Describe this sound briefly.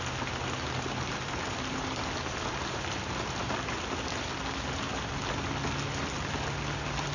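Steady rain falling, an even hiss of rainfall throughout.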